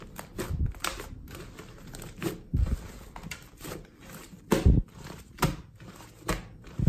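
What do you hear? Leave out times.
Thick, fluffy shaving-foam slime being kneaded, pressed and poked by hand.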